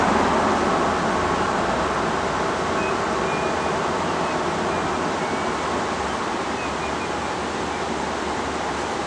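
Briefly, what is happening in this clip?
Road traffic.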